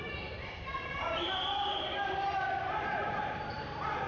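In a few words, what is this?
dodgeball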